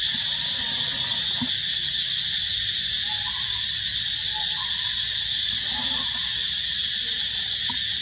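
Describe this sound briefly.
A steady high-pitched drone with faint, short animal calls now and then.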